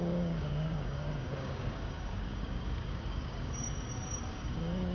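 Street traffic rumbling, with a low engine drone that steps down in pitch, heard twice: at the start and again near the end.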